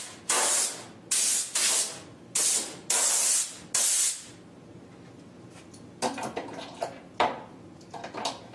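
Compressed-air blow gun blasting chips and swarf off a lathe in about six short bursts of loud hiss, the last one the longest. After that come a few light knocks and clicks as the blow gun is hung back up.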